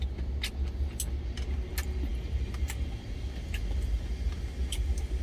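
Steady low rumble of an idling truck engine heard inside the cab, with scattered light clicks of a spoon and chopsticks against a stainless steel lunch container.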